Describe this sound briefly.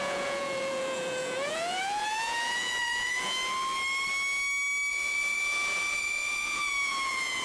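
Fire engine siren, heard from the truck's cab.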